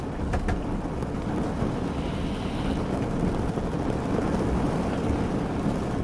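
Ambience mix of a boat on the water with wind: a steady low rumble, with a few light ticks in the first second.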